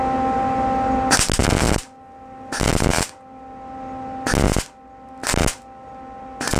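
MIG welder arc crackling in five short tack bursts, each under a second, as a 1-inch galvanized steel EMT conduit tube is stitch-welded onto a shift rod tube. A faint steady hum lies underneath between the bursts.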